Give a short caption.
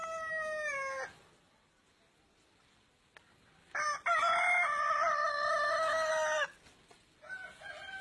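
Roosters crowing.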